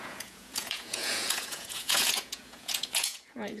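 Small clicks and scrapes of an RC truck's electric motor being pushed up and down in its slotted mount against the gears, with a sharp click about a second in and a few more clicks later.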